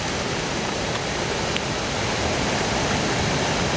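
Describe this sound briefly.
Rushing floodwater of a swollen river churning over rocks: a loud, steady, even rush of water.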